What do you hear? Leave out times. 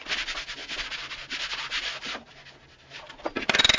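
Slapping file striking a steel fender over a dolly in a rapid, sped-up run of strikes, shrinking the high spots of the stretched panel.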